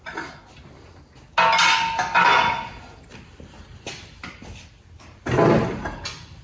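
Shop work noises: metal tools and parts clanking and rattling, with a loud metallic clatter that rings briefly about one to two seconds in and a heavier clunk about five seconds in, between small clicks.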